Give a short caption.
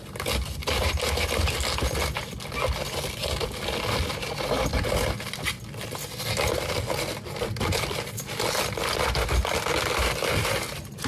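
Kitchen knife cutting into and around the core of a head of green cabbage on a wooden board, the crisp leaves crunching and crackling with a few sharp cracks.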